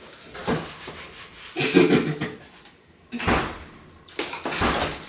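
Knocks and bumps of a door being opened and shut, with the loudest thud about three seconds in.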